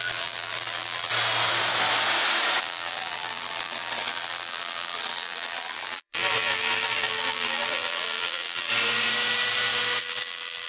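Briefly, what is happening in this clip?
Handheld electric wood-carving power tools running steadily as they grind and sand into wood: a high motor whine over a continuous grinding noise.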